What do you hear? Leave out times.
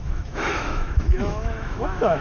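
Men's voices talking and calling out in several short stretches, the words indistinct.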